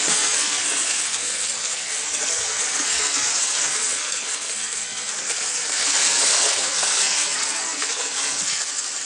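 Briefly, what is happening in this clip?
Upright vacuum cleaner running on carpet and sucking up confetti and glitter.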